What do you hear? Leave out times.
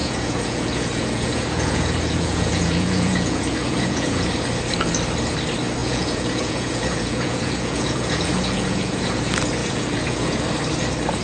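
Crown 52-inch ceiling fan running at speed: a steady low motor hum under the soft rush of the spinning blades, with faint scattered ticks.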